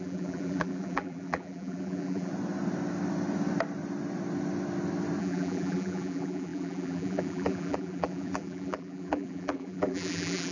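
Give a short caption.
Plywood dovetail drawer parts being pushed together by hand.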